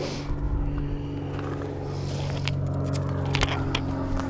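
A steady low motor hum, with a short scrape at the start and a run of sharp clicks and crackles in the middle.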